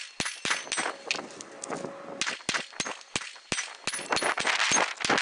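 Glock 23 pistol firing a rapid string of handloaded .40 S&W rounds primed with small rifle primers, about three shots a second with a short pause near the middle, every round firing. Some hits ring the hanging steel targets.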